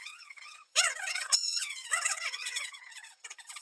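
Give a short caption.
Fast-forwarded voices.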